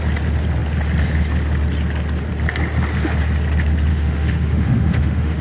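Boat engine running steadily at low speed, a constant low drone.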